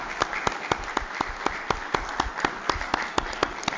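A roomful of people applauding, with one person's claps close by standing out, sharp and even at about four a second.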